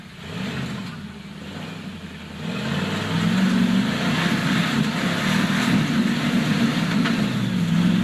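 Rock-crawling buggy's engine revving hard as it climbs a rocky ledge, its pitch wavering up and down. A short rev about half a second in, then louder, sustained revving from about two and a half seconds in.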